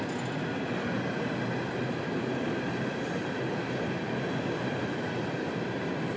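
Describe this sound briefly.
Freight train of open-top hopper cars rolling past close by: a steady, loud rumble and clatter of wheels on the rails.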